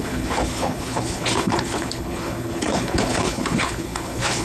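A few light knocks and clicks of stacked plastic food-storage containers being lifted and handled, over a low steady hum.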